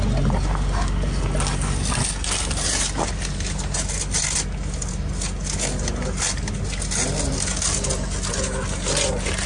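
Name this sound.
dog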